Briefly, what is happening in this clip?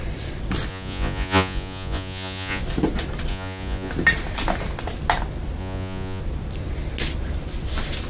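A sheet of paper being handled on a craft mat.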